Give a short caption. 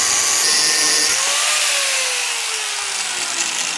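Bosch PWS 6-115 angle grinder starting up to a loud, steady high whine.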